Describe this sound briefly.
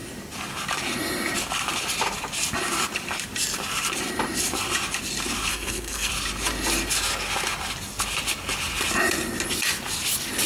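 Handling noise of leatherette ear pads being pressed and twisted onto the plastic ear cups of JBL Tune 510BT headphones: soft rustling with scattered clicks.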